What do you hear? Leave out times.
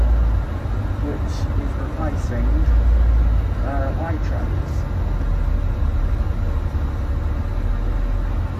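Sound inside a moving double-decker bus on the upper deck: steady engine and road rumble.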